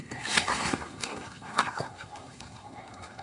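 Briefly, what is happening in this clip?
Hands squelching and splashing in wet, waterlogged mud while digging out a fish, a few sharp wet slaps among softer sloshing.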